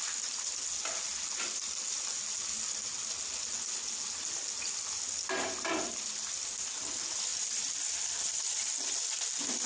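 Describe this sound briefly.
Breaded chicken pieces deep-frying in hot oil in a kadai, a steady sizzling hiss while they cook through on a low flame before turning brown.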